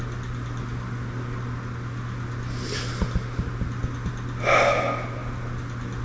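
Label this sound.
room hum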